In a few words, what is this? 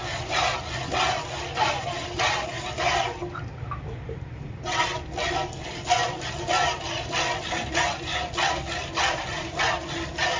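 hand milking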